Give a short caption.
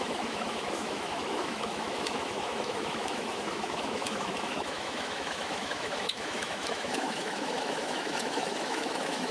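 Steady rushing of a running stream over rocks.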